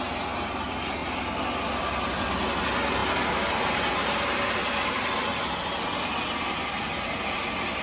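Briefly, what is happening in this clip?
A paddy thresher driven by a Mahindra 475 DI diesel tractor running steadily while threshing rice.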